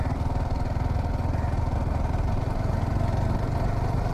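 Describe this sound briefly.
Yamaha R15 V4's single-cylinder engine running steadily while the motorcycle is ridden.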